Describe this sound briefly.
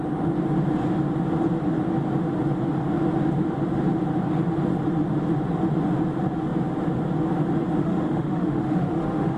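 Steady cabin drone of a Boeing 737-700 in flight, heard at a window seat over the wing: its CFM56 turbofan engines and airflow make a loud, even rush with a constant low hum.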